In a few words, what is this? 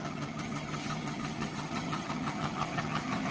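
diesel train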